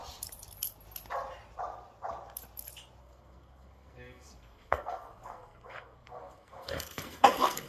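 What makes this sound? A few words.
dog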